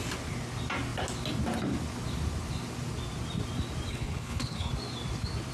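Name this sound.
tool handling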